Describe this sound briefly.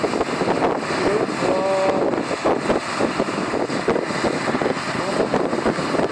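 Combine harvester running at work while harvesting grain: a loud, steady engine-and-machinery noise with fast, irregular rattling from the cutting and threshing gear.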